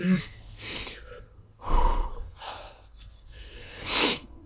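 A woman's performed breathing noises: breathy sniffs, a loud huff about two seconds in and a sneeze-like burst about four seconds in, voicing a man who has caught a cold.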